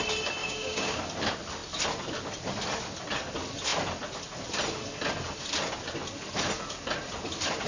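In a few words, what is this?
printing press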